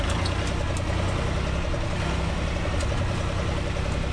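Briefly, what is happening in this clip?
UTB 445 tractor's four-cylinder diesel engine running steadily as the tractor is driven slowly, heard from inside its cab, with a few short knocks and rattles.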